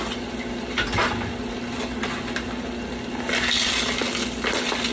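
Dry dirty rice mix being emptied from a paper packet into a pot: a few light knocks of a wooden spoon against the pot, and a short soft hiss of grains pouring about three and a half seconds in.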